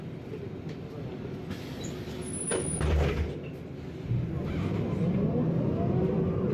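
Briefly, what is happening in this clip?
Inside a MAN Lion's Classic CNG city bus, the drivetrain whine of its ZF Ecomat six-speed automatic and differential falls in pitch as the bus slows.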